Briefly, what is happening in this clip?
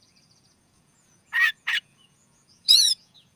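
Caged Oriental magpie-robin singing loudly in bursts of clear whistled phrases and rapid chattering notes, with short pauses between phrases.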